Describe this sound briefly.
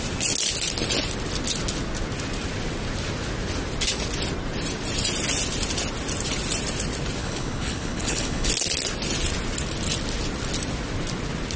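Dry leaf litter crunching and rustling as a person steps and handles things around a shelter, with four sharp cracks spread through.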